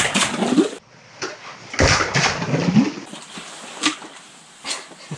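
Two sharp knocks about two seconds apart, each followed by about a second of rustling handling noise, then a few fainter clicks.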